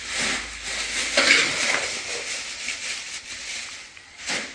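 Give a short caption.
Dried red beans scooped with a metal ladle from a steel tray and poured into a plastic bag: the ladle scraping the tray and the beans rattling into the rustling plastic, in several short bursts.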